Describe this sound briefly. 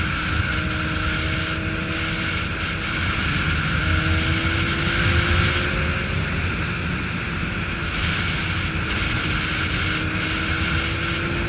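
Motorcycle engine running at a steady cruise on the road.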